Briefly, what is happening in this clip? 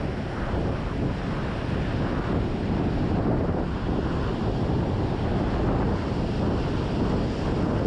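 Wind buffeting the microphone over the steady wash of breaking surf on a rocky shore.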